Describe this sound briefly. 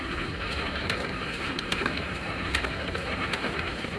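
Woven straw baskets being handled, the wicker crackling and creaking with scattered small clicks over a faint rustle.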